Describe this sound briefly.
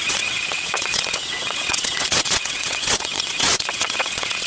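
Scattered clicks, taps and light rattling from hand tools and hardware being handled.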